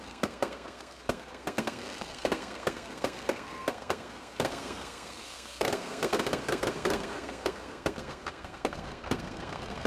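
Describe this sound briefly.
Fireworks going off: a rapid, unbroken string of sharp bangs and crackles from rockets and aerial bursts. Denser flurries come several times.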